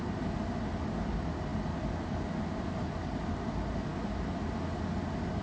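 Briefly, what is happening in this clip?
Steady low rumble and hiss of a car cabin with the engine running and the ventilation blowing, with a faint steady whine.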